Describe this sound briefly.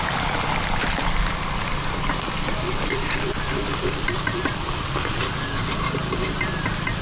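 Hot oil sizzling steadily as sago-and-potato vadas fry in a kadai over a wood fire, with scattered small clicks and pops.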